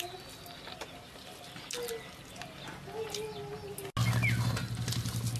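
Outdoor ambience with short, low, wavering animal calls repeating every second or so and scattered sharp clicks. About three and a half seconds in, a steady low hum starts suddenly and continues.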